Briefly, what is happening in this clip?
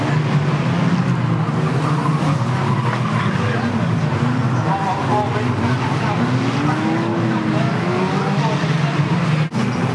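A pack of banger racing cars running hard on a shale oval, engines revving and rising and falling in pitch, with tyres skidding and sliding.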